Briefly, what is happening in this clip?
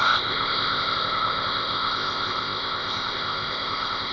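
Benchtop table saw running with a steady high whine as a mahogany block is fed through the blade.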